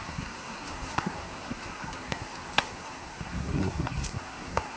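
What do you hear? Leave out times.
Tennis balls being hit with rackets and bouncing on a hard court: sharp pops, some faint and distant, scattered irregularly throughout.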